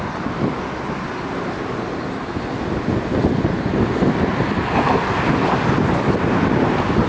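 Steady rush of wind on the microphone and road noise from a moving vehicle, mixed with Korail electric commuter trains running alongside; it grows a little louder about halfway through.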